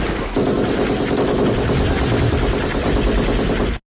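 Loud, sustained automatic gunfire: one unbroken stream of rapid shots, growing denser about half a second in, that cuts off suddenly at the end.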